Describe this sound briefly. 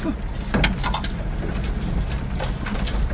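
A vehicle driving, heard as a steady low rumble. Scattered high chirps and a few sharp clicks and short calls sound over it.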